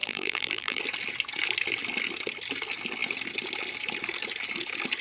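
Thin stream of water from a standpipe tap splashing into a plastic bucket as it fills, a steady pouring sound. It cuts off abruptly near the end.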